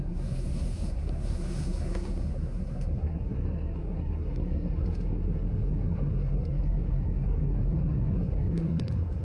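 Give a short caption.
A moving express bus heard from inside the cabin: a steady low rumble of engine and road.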